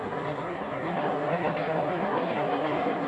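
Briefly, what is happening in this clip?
A three-car JR Shikoku 2700 series diesel railcar train approaches, its engines running with a steady tone.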